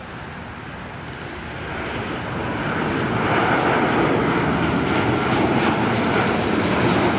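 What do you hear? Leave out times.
Boeing 777 twinjet at takeoff power.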